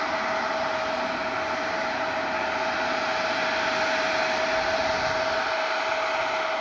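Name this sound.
jet engine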